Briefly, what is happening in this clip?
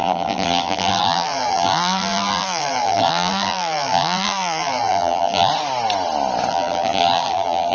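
Two-stroke chainsaw running hard and cutting into a sengon trunk, its engine speed rising and falling as the chain bites.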